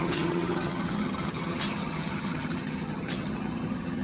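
Drag car's engine idling at a steady pitch while the car creeps along, with uneven low thuds from the exhaust.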